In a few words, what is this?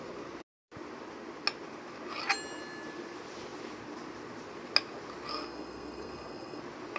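knife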